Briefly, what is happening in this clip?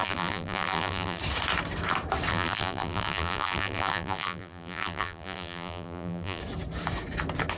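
Origami paper crinkling and rustling under the fingers as it is creased and collapsed into a twist fold.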